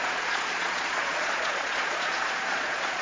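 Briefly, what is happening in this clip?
Large audience applauding, with some cheers and calls over the clapping.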